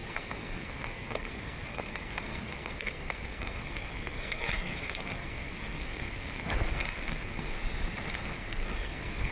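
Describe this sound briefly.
Footsteps and brushing through leafy ground cover: quiet rustling with scattered crackles and snaps of leaves and twigs, a few louder brushes now and then.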